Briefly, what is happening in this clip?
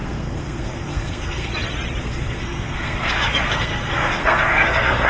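A flock of magpie geese honking, many calls overlapping.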